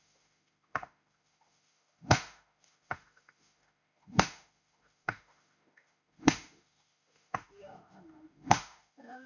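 Sago pith being pounded out of a split sago palm trunk with a long-handled sago pounder: a heavy chopping strike about every two seconds, four in all, with a lighter knock halfway between each pair.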